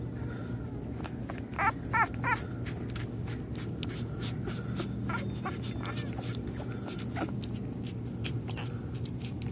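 Newborn pit bull puppies squeaking and whimpering: three quick, high squeaks about one and a half seconds in, then a few fainter ones, over soft clicking and shuffling as the litter nurses. A steady low hum runs underneath.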